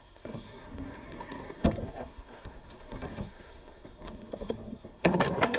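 A heavy wooden dresser being handled onto a pickup truck bed: one sharp knock about one and a half seconds in, with lighter knocks and scraping around it.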